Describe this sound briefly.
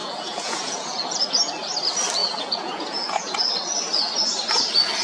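Small forest songbirds singing and calling, with many quick, high chirps and trills overlapping, over a steady background hiss.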